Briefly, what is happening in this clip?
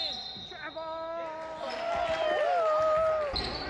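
Live high-school basketball game in a gym: the ball bouncing on the hardwood court, sneakers squeaking, and players' and spectators' voices echoing in the large hall.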